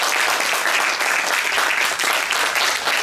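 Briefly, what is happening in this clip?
Audience applauding.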